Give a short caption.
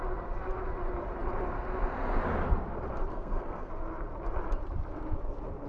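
Wind rushing over the microphone and road noise while riding an e-bike.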